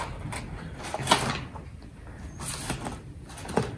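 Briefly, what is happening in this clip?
Brown paper bag rustling and crinkling in short, irregular bursts as a cat paws and tugs at it.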